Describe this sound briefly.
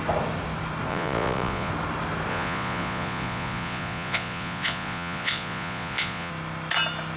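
A short-handled sledgehammer striking steel bolts on a steel plate.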